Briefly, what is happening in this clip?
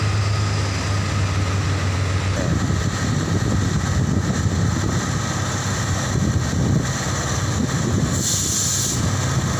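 Heavy trucks' diesel engines running on the road.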